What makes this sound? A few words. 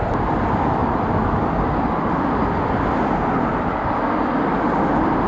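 road traffic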